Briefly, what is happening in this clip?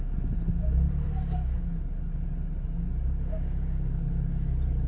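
Jeep engine rumble heard from inside the cab, running low and steady with its pitch wavering up and down. A few brief thumps come through over it.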